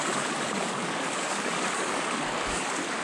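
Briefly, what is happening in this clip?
Steady rush of a fast-flowing creek.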